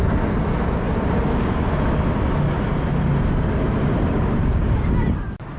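Steady low rumble of wind buffeting the microphone and road noise from riding an electric Onewheel board along the street. It cuts off abruptly near the end.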